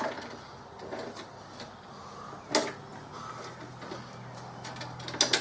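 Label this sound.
lawn mower parts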